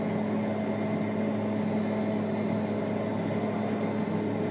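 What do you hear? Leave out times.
Technogym commercial treadmill running unloaded at a low belt speed of about 4 km/h: a steady motor and belt hum with a few held tones.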